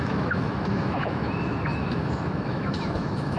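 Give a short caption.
Chickens clucking and calling.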